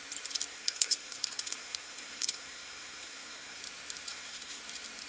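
Light, irregular metallic clicks and ticks as a bolt on the camshaft's timing-chain sprocket is unscrewed by hand, lasting about two and a half seconds, then only faint hiss.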